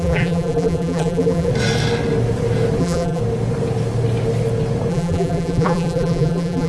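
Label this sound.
chemical reaction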